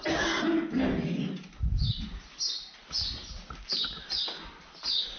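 Footsteps going down polished stone stairs, a short sharp step about every half second, after a loud cough-like voice sound near the start.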